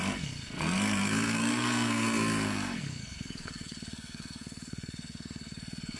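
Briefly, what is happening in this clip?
2016 Yamaha YZ450FX single-cylinder four-stroke engine on a snowbike track kit, revving in bursts as it pushes through deep powder.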